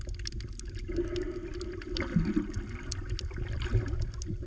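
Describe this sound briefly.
Underwater sound picked up through an action camera's waterproof housing while snorkelling: a muffled, steady low rumble of moving water with many scattered small clicks and crackles.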